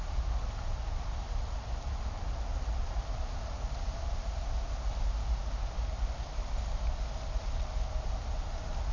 Tempelhofer Feld, Berlin, Deutschland - wind in poplar trees
place revisited
(Sony PCM D50, DPA4060)
Berlin, Germany, 25 October 2014